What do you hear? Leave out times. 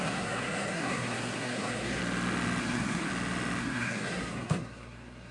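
Kubota U-25 mini excavator's diesel engine idling steadily, heard close to the open engine bay.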